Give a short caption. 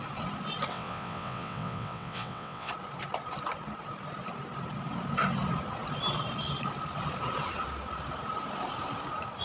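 Occasional sharp clicks and taps from a phone circuit board and tools being handled on a workbench, over a steady low background hum with a faint high whine.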